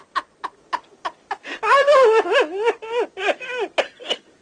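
A man laughing helplessly, a fit of laughter he cannot hold back. Quick short bursts of stifled laughter, then about two seconds in a loud, high, wavering laugh, falling back into short bursts near the end.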